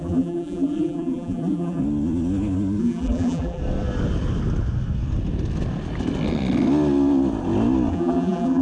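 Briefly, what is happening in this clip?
Two-stroke enduro motorcycle engine heard from on board, revving up in repeated rising sweeps as it accelerates and dropping back between them.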